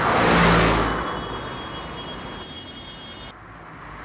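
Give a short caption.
Road traffic.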